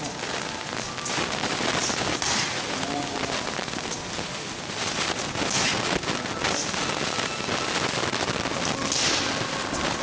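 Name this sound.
focus mitts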